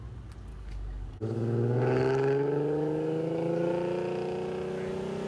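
Modified Nissan VQ V6 engine rumbling low, then from about a second in pulling under throttle. Its pitch rises slowly and steadily as the car gathers speed.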